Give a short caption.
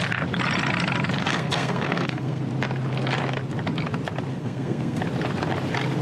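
Sailboat's inboard diesel engine running with a steady low drone, with scattered clicks and knocks and wind buffeting the microphone.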